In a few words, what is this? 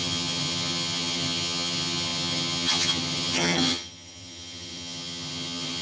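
air hammer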